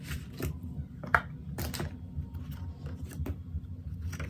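Paper photo strips being handled and laid down on a table: light rustles and small taps, the sharpest one about one and a half seconds in.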